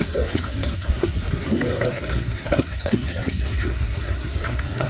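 Basset hound puppies tussling over a plush toy: a few faint, short rising whimpers, one about two seconds in, with small scuffling clicks over a low rumble.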